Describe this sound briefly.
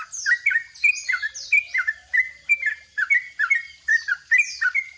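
Caged yellow-vented bulbul (trucukan) singing a long, unbroken 'double ropel'.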